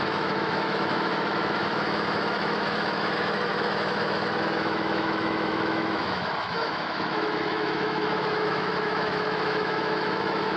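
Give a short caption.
Riding lawn mower engine running steadily at speed, heard close up from the mower being ridden.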